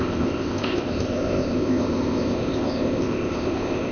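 Distant heavy machinery running, a steady low drone, with a few short bird chirps over it and a sharp click about four seconds in.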